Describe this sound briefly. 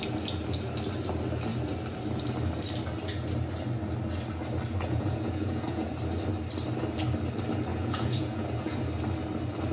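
Fire crackling: a steady low rumble and hiss with scattered sharp crackles and pops.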